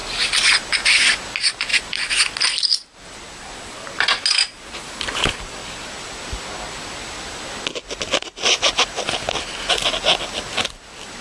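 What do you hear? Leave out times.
Handling noise from a 0.45x fisheye converter lens being fitted over a camera lens: light clicks, scraping and rubbing of the lens barrel against the camera and fingers, in three bursts.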